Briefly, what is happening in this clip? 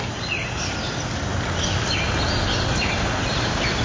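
Small birds chirping in short, scattered calls over a steady background hiss.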